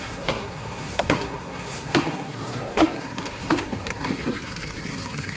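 Archive shelving knocking as a man climbs up it: a series of short, irregular knocks about once a second over a steady low hiss.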